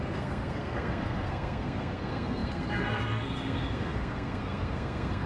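City street traffic noise: a steady, loud rumble of passing vehicles, with a brief high-pitched tone about two and a half seconds in.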